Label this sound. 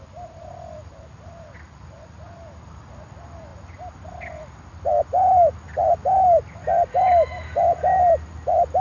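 dove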